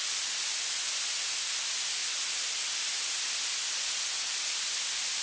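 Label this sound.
recording hiss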